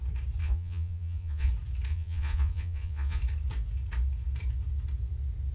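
Irregular light clicks and ticks from kittens moving about on the cat tree and scratcher, most frequent in the middle, over a steady low room hum.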